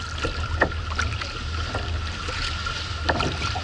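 Kayak paddling: paddle blades dipping and pulling through the water, with a few sharper splashes about a second in and again after three seconds, over a steady wash of water along the hull.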